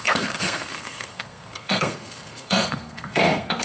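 Hammer blows on a stuck suspension bolt, driving it out of the knuckle: five sharp metallic strikes with a short ring, starting about one and a half seconds in and coming about every half second, the later ones louder.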